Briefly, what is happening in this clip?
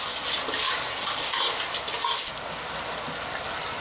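Rice and chicken sizzling in a hot pot as they are stirred, a utensil scraping and clicking against the pan.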